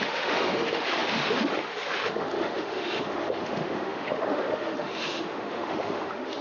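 River water rushing in a steady, noisy wash that eases a little about two seconds in.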